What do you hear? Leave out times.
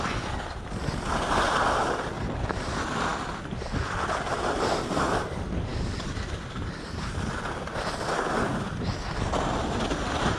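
Skis running fast down a groomed slope, with wind rushing over a chest-mounted action camera's microphone.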